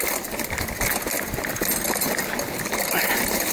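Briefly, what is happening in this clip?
Mountain bike riding fast down a rough dirt singletrack: knobby tyres rolling on dirt, with the frame, chain and parts rattling and knocking over bumps and steps.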